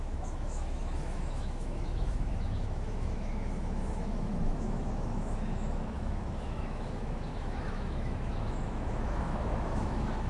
Peachtree Dunwoody Rd, Atlanta, GA, USA - Little Nancy Creek Park
In front of the Little Nancy Creek Park play area. The parking lot is behind the recorder and children are heard playing at the playground. A louder group of children is heard along the park path to the left and in front of the recorder. Adults are heard talking amongst themselves. Leaves blow across the ground in the wind. Minor EQ was used to cut out a little bit of the traffic rumble.
[Tascam Dr-100mkiii & Primo Em272 omni mics]
Georgia, United States, 21 February 2021